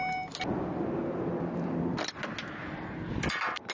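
A dashboard warning chime beeps in the box truck's cab, and the truck's engine runs steadily behind it. The engine sound stops abruptly about three seconds in, and a few sharp metal clicks and knocks follow as the cargo door's latch rail is handled.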